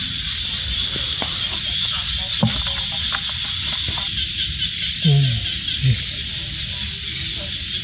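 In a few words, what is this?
insects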